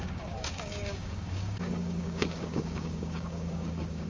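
Off-road Jeep engine running steadily at low revs, its note firming up about one and a half seconds in, with a short hiss at the very start, a few knocks and faint voices in the background.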